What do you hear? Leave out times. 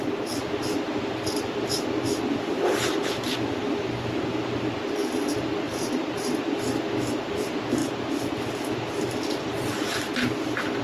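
Feather Artist Club DX shavette with a Proline blade scraping through lathered stubble in many short, faint strokes, coming in quick runs; the blade cuts without drag.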